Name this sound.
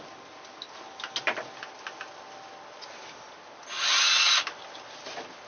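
cordless drill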